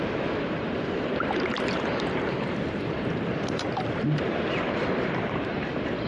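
Sea water lapping and gurgling steadily against a float tube, with a few short sharp ticks, the loudest nearly four seconds in.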